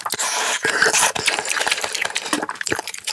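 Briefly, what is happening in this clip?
Close-miked eating sounds of black bean sauce (jjajang) noodles and rice: a dense run of wet chewing clicks and mouth smacks.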